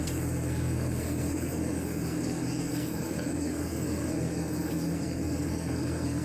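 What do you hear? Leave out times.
Steady low machine hum, with faint, evenly pulsing insect chirring high up and a few sharp clicks.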